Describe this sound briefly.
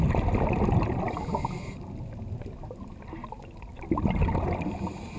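Scuba diving breathing heard underwater.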